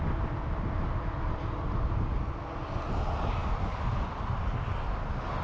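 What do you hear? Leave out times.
Steady wind rumbling on the microphone of a camera riding along on a moving bicycle, over a continuous rush of freeway traffic just beyond the fence.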